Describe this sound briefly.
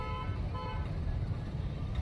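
Street noise of a crowd and traffic: a steady low rumble with a mix of voices, broken by vehicle horns honking several times.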